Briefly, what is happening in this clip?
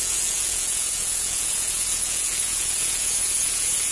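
DeWalt DCF897 3/4-inch cordless brushless impact wrench hammering on truck wheel nuts.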